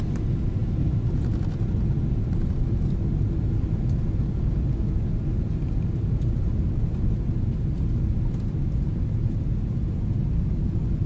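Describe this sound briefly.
Cabin noise of a Boeing 777-300ER climbing after takeoff: a loud, steady deep rumble of its GE90 engines and rushing air, easing gradually.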